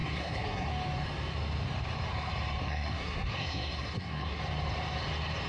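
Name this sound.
jet engine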